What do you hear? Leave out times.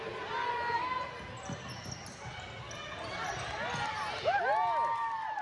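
Basketball game sounds on a hardwood gym floor.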